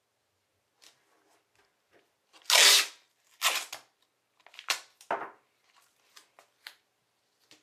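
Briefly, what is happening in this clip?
Masking tape being pulled off the roll and torn in short, sharp rips, with paper towels being handled on a table.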